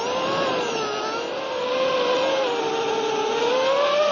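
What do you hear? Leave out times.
Radio-controlled model plane's motor and propeller whining, heard from a camera on board with air rushing past.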